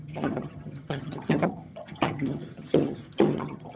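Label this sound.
knocks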